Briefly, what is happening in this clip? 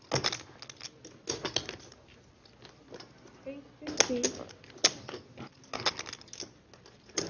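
Clay poker chips clicking and clacking together in irregular handfuls as players handle and shuffle their stacks at the table.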